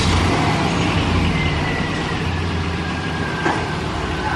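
Pickup truck engine idling steadily, a low even hum.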